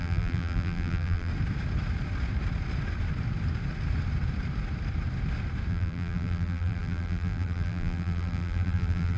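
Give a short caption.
Honda NC700X motorcycle's parallel-twin engine running steadily under way, mixed with steady wind rush on the microphone.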